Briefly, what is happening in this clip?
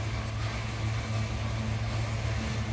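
Freight train of ore-laden GDT gondola wagons rolling slowly past, with the steady low hum of a diesel locomotive engine underneath. A few brief, sharp high-pitched noises from the wheels come and go.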